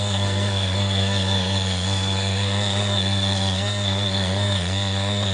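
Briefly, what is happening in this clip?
Small engine of a CY80 walk-behind power tiller running steadily while its rotary tines churn through dry clods of soil. The pitch wavers slightly as the load changes.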